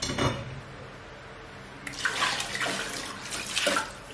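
Water poured from a plastic jug into a pan of rice simmering in broth, splashing for about two seconds near the end, after a short knock about half a second in.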